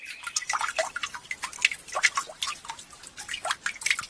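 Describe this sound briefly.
Water dripping and trickling off a wet, mossy rock cliff face into a small pool.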